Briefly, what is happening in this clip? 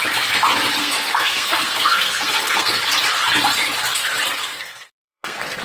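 Water running steadily in a bathroom.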